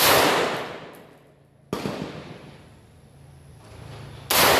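Three single rifle shots from a semi-automatic M16A2-clone AR-15, about two seconds apart, the middle one quieter. Each crack leaves a long echo under the covered firing line.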